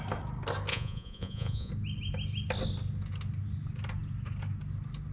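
A songbird whistling and then giving a quick run of about five chirps, about one and a half seconds in, over a steady low hum and scattered light clicks.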